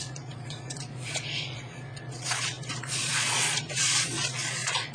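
Paper rustling and rubbing as hands slide a paper pocket onto a journal page and smooth it flat, in soft stretches of hiss, with a few light clicks near the end.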